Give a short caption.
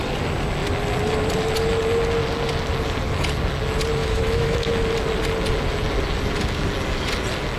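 Street traffic.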